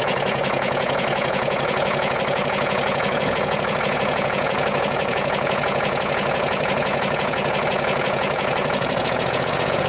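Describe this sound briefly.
Caterpillar 977L's 10.5-litre diesel cranking and starting.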